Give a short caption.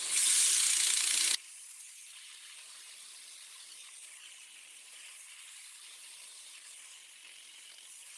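Hand-held 80-grit sandpaper hissing against walnut blocks spinning on a lathe.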